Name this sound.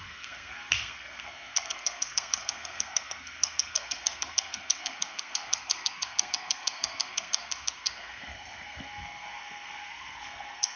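clicking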